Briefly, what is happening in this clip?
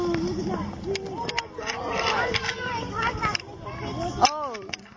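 Background voices of people talking, including a child's voice, with a few sharp clicks among them.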